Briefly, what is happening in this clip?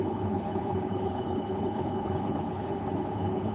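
Beko front-loading washing machine running through a cotton programme, a steady motor hum with a faint high whine over it and no breaks or changes.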